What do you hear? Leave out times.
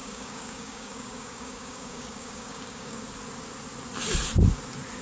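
Honeybee swarm humming steadily and faintly at a low pitch.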